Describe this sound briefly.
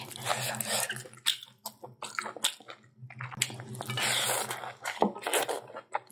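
Close-miked eating sounds: biting into and chewing chicken, rice and long beans with greens, eaten by hand, with crunching and many small irregular clicks.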